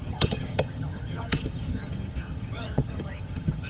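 Roundnet rally: a Spikeball ball slapped by hands and bouncing off the net, four sharp hits in about three seconds, the first the loudest. Voices murmur faintly underneath.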